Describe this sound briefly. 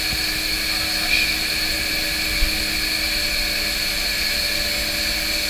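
Steady machinery drone with several held tones, over a gusty low rumble of wind on the microphone.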